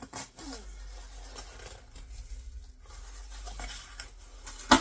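Cardboard shipping box being opened by hand: tape and flaps pulled and torn, with rustling and scraping of the cardboard and a sharp snap near the end.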